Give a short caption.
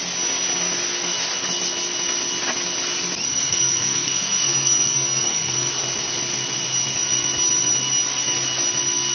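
Greenworks pressure washer running steadily, its motor and pump giving a constant whine and hum under the hiss of the water jet blasting grime off a pickup truck bed.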